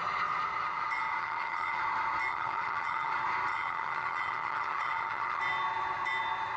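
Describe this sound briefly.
HO-scale Conrail GE B36-7 model locomotive's sound decoder playing a diesel engine running steadily as the train moves.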